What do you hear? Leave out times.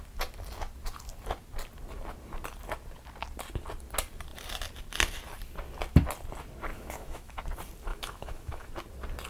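Close-miked eating: biting and chewing mouthfuls of rice with chicken and egg curry, with the wet sounds of a hand mixing rice and gravy. A steady run of small clicks, smacks and crunches.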